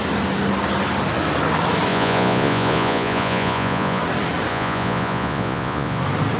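Street traffic: motor vehicles passing on a city street, a steady rumble that swells a little about one and a half to two and a half seconds in.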